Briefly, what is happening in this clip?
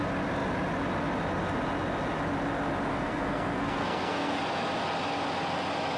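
Emergency vehicles idling: a steady engine drone with hiss. It changes abruptly a few times, as the sound cuts between shots.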